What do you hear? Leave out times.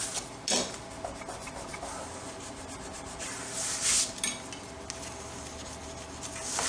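Paper and cardstock being handled, sliding and rubbing in several short swishes.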